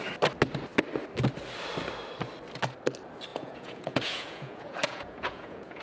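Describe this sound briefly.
Objects being set down and handled on a wooden tabletop: an irregular run of knocks and clicks as a notebook, books and a phone are put down and moved, with a couple of brief rustles.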